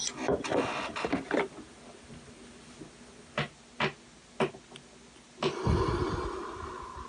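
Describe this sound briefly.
A person smoking.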